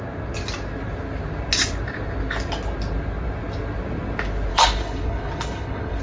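An aluminium beer can handled at close range, its ring-pull fiddled with: scattered small clicks and taps, with a sharper click about two seconds in and the loudest, sharpest click about five seconds in.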